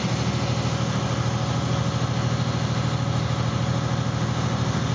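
The engine of the vehicle running the spreader runs steadily with an even low drone while it drives at about 6 mph, heard from inside the cab.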